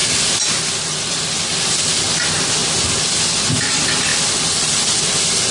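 Butter and steak fat sizzling in a hot cast-iron skillet while a bone-in ribeye is spoon-basted. A sharp clink of the metal spoon against the pan comes about half a second in, and a few lighter clinks follow.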